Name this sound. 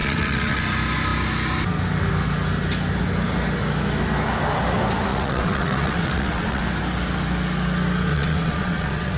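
road traffic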